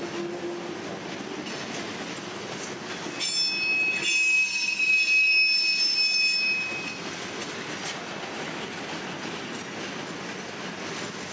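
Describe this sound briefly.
Norfolk Southern freight train of open-top hopper cars rolling past, a steady rumble and clatter of wheels on rail.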